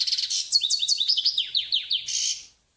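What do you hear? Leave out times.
European goldfinch singing.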